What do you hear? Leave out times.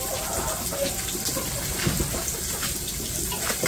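Horse mackerel frying in hot oil in a pan: a faint, steady sizzle with a few sharp pops.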